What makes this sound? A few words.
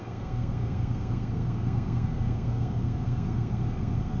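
car engine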